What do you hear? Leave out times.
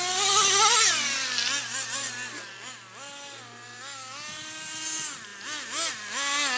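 Nitro RC car's small glow-fuel engine running at high revs with a high buzzing whine.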